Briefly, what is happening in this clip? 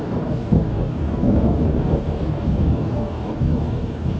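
Thunder.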